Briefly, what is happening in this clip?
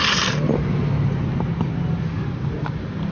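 Small knocks and clicks from a metal motorcycle cylinder head being handled and wiped with a rag.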